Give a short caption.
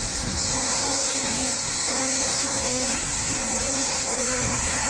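Handheld petrol brushcutter fitted with a wire weed brush running at high revs, its steady pitch dipping briefly several times as the brush bites into weeds in the paving joints.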